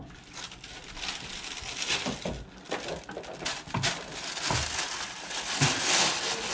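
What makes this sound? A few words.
plastic bag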